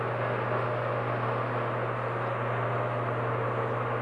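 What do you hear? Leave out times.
Feed mixer wagon and its tractor running in a dairy barn's feed alley.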